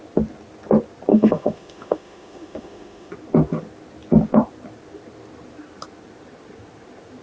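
Silicone spatula folding whipped cream into mousse batter in a glass bowl: a handful of short, wet squelches and light knocks against the glass, grouped around half a second in and again around three and a half seconds in.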